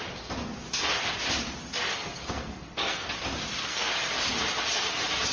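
Coin pusher machine running: its pusher shelf sliding back and forth among the coins, a steady noisy rumble that dips briefly now and then.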